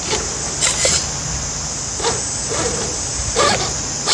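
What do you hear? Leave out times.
Electric motor and gear drive of a Redcat Gen8 RC rock crawler whirring in about six short throttle bursts as it climbs rock. The pitch falls away as some bursts let off. A steady high-pitched hiss runs underneath throughout.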